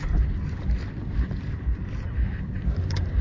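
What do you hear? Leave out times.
Low wind rumble and water noise around a drifting fishing boat.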